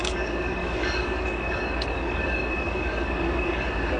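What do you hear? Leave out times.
A freight train led by GE ES44AH diesel locomotives approaches and grows steadily louder.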